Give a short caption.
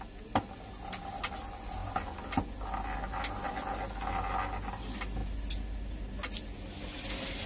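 Old cast-iron hand-cranked grinding wheel being handled and turned: faint scattered metallic clicks and knocks from its crank and gearing.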